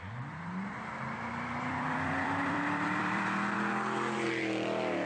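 Ford 5.0 HO (302 Windsor) V8 with its mufflers removed and catalytic converters kept, accelerating: the revs climb steadily for about four seconds, then drop sharply near the end.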